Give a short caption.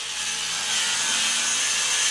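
Handheld power sander with a sanding disc running across a stone surface, giving a steady rushing, rubbing sound over an even motor tone.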